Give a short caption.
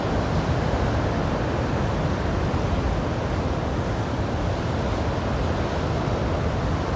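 Ocean surf breaking and washing over shoreline rocks: a steady, even rush of water noise.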